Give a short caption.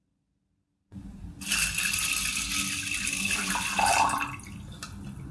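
Water running and being poured in a kitchen, in several short cut-together stretches.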